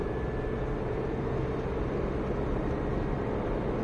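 Renault Clio's 1.0-litre three-cylinder turbo petrol engine (factory LPG version) pulling at full throttle in fifth gear, heard from inside the cabin with steady road and wind noise.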